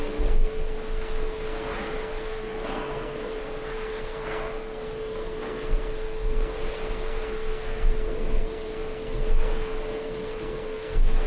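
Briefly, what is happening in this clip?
A steady, faint pure tone hums without a break.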